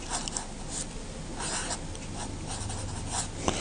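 Felt-tip marker (BIC Marking Pocket) drawing on paper: a few short, faint strokes as small marks are put down.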